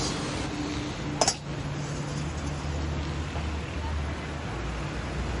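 Busy street-food kitchen ambience: a steady low rumble, likely from gas burners and fans, under background voices, with a single sharp metal clink about one and a half seconds in.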